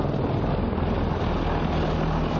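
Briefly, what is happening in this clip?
Mil Mi-28N attack helicopter flying past in a banking pass.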